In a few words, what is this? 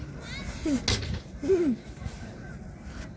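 bean bag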